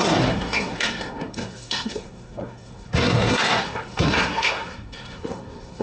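Porcelain bowls and dishes clinking against steel basins as they are washed by hand, with a few heavier clattering knocks about a second apart near the start and middle.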